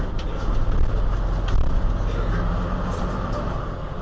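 Mercedes-Benz Citaro C2 city bus engine idling while stopped, a steady low rumble, with a couple of light clicks in the first two seconds.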